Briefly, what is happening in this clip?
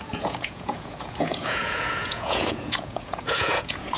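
Close-miked eating sounds from two people eating salmon head and crispy pork knuckle with their hands: chewing and many short, wet lip smacks and clicks.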